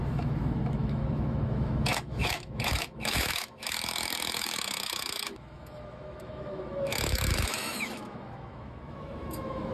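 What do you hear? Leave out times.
Handheld air hammer with a chisel bit buzzing in bursts against a rusted drive shaft flange nut, chiselling the nut's edges to break the rust loose.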